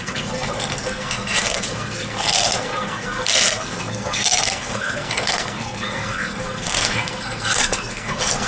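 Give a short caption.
Aquarium water sloshing and trickling as a hand works in the tank setting a submersible pump in place.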